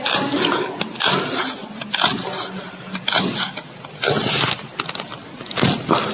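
Rug punch needle stabbing wool yarn through a woven plastic flour sack: a faint crunchy pop at each stroke, about one a second.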